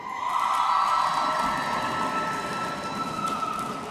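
A single long, steady high tone, held about three and a half seconds and rising slightly in pitch before fading out near the end.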